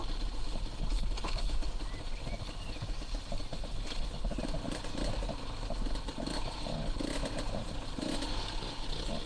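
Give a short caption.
Two-stroke Yamaha DT 125 dirt bike ridden over a rough grass track, picked up by a helmet-mounted microphone.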